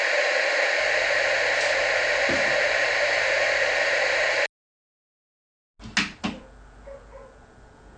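Television static hissing steadily, then cutting off suddenly about four and a half seconds in. After a second of silence come two sharp knocks in quick succession.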